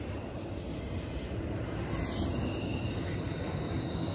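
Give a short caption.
Train passing close by: a steady rumble of wheels on the rails that slowly grows louder, with high-pitched wheel squeal over it.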